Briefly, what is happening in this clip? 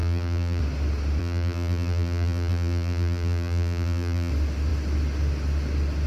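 Diesel engine of a standing passenger train idling: a steady low hum that pulses evenly.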